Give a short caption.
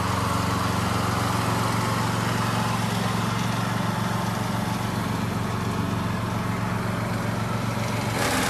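The engine of a Vezdekos TS 1000 self-propelled brush mower runs steadily while it mows rough grass and weeds.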